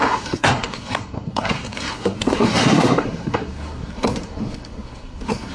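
A series of light knocks and thuds, with a louder noisy swell about three seconds in, then fading.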